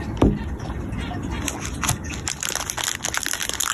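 A single loud knock about half a second in, as of a hard object set down on the table. Then, from about two seconds in, plastic packaging crinkling in a fast, busy run of crackles.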